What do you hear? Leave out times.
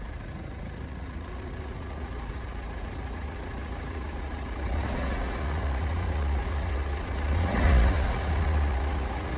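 Hyundai Santa Fe engine idling and being revved in repeated throttle blips, in two runs of about three rises and falls each, a quarter of a minute apart. The revving is done to check the alternator's charging output on a battery tester.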